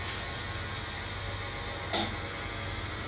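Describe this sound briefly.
Steady low hum of a desktop PC running while Windows setup loads files, with a few faint clicks and rustles scattered through.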